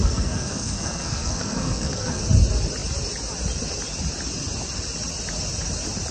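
Steady high-pitched drone of insects, a cicada chorus in the park's trees. Two low thumps sound over it, one at the very start and one a little under two and a half seconds in.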